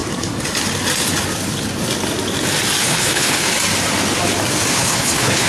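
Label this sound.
rustling leaves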